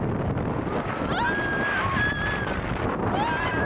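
People screaming on a moving roller coaster: two long, high, held screams, the first starting about a second in and the second near the end. Under them is a steady rush of wind on the microphone and the ride's rumble.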